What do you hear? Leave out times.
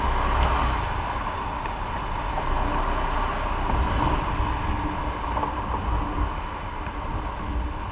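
Motorcycle running at low speed in slow city traffic: a steady engine hum mixed with road and traffic noise that swells and eases gently.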